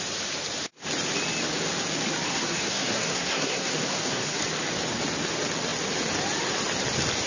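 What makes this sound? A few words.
rain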